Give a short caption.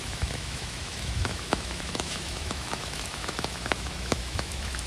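Heavy rain: a steady hiss with dense, irregular taps of drops landing close to the microphone, over a low rumble.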